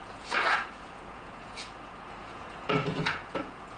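Handling noise as a katana is picked up and brought into position: a brief scrape about half a second in, then a few light knocks and clicks around three seconds in.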